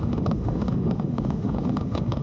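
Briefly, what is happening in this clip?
Mountain bike rolling over a dirt road with a handlebar-mounted 360 camera rattling in a loose mount: a rapid, continuous clatter over the rumble of tyres and wind.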